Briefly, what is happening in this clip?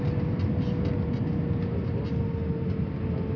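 Cabin noise of an Airbus A320-family airliner landing: a steady engine whine over the rush of air.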